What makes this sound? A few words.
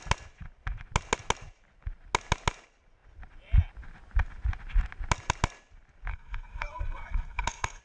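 rifle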